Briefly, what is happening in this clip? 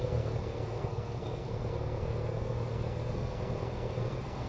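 Slow-moving city traffic in a flooded street: car and motorcycle engines running steadily as vehicles push through the water.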